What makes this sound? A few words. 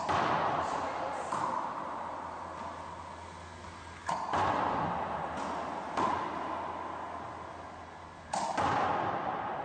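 ball launcher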